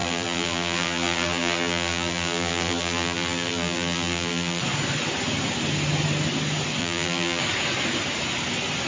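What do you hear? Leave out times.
Car-wash equipment running with a steady mechanical hiss and hum.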